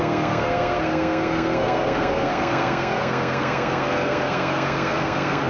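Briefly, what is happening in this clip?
Whipple-supercharged 5.4-litre V8 of a 2004 Ford Lightning running a long wide-open-throttle pull on a chassis dyno through a Borla exhaust.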